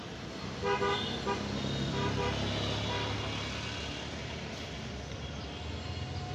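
Street traffic: a steady engine rumble with short vehicle horn toots, a few about half a second in and another around two seconds in.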